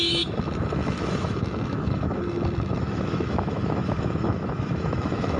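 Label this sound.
vehicle horn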